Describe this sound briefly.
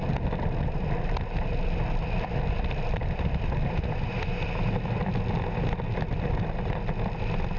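Heavy wind buffeting on the onboard microphone of an engineless soapbox gravity racer running downhill at speed, mixed with the steady rumble of its wheels on asphalt.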